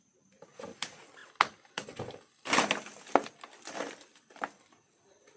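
A few sharp knocks and clacks, about four, with brief scuffing and crunching noises between them.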